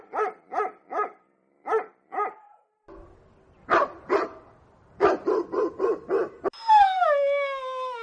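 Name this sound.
dog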